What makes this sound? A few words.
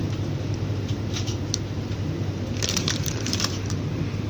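plastic bag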